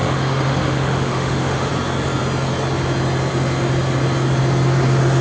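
Sharp SG-618-2AN surface grinder running in automatic mode after a cycle start: a steady motor hum with a hiss, getting slightly louder, with a higher tone joining about halfway through.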